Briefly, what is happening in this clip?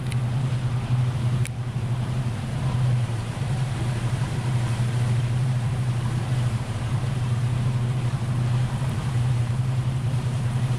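Motorboat engine running steadily, a deep even hum, over a hiss of wind and water.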